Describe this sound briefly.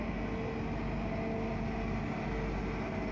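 Diesel engines of asphalt-laying machines, a double-drum road roller and an asphalt paver, running steadily with a constant engine hum and low rumble.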